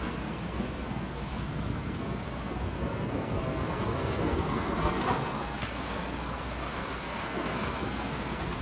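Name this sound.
ocean waves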